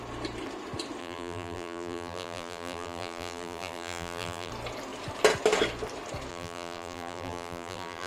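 Spinach-and-meat curry simmering in a steel pot, with small knocks from a wooden spoon stirring it and a loud metal clatter about five seconds in.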